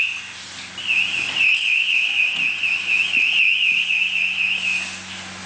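A firefighter's PASS (personal alert safety system) alarm sounding a loud, high-pitched warbling tone, about four warbles a second, that drops out briefly twice. This is the distress alarm of a downed, motionless firefighter.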